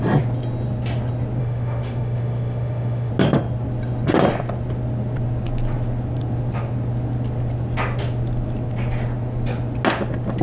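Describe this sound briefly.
Steel parts of an antique W&B railroad wrench clinking and knocking against each other and the wire hangers as they are handled on a wooden bench: a handful of sharp metal clinks in three bunches.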